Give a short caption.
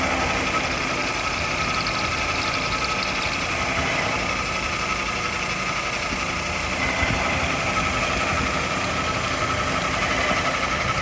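Metalworking machine tool running steadily with a constant hum and whine.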